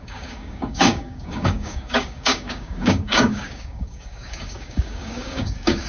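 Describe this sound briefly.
Scopema swivel seat base clicking and clunking as the seat is unlocked and turned by hand, a string of sharp knocks and clicks at irregular intervals.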